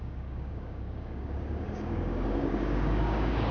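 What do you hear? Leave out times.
Road traffic.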